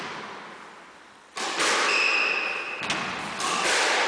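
Squash ball struck by rackets and hitting the court walls, three sharp knocks that ring out in the enclosed court, with brief squeaks of shoes on the wooden floor.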